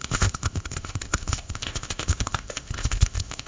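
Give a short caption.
Rapid tapping on small plastic party cups held right at the microphone: a fast, steady run of crisp taps.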